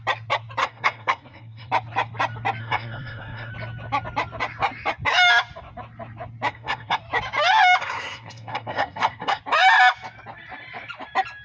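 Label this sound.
chicken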